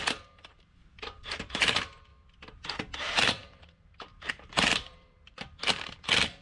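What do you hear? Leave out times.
Lug nuts being run onto a truck's wheel studs: about ten short, sharp clattering bursts of metal on metal, irregularly spaced.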